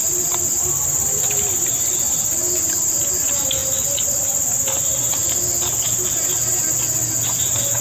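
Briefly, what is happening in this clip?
Steady high-pitched chorus of insects, with a few sharp clicks now and then.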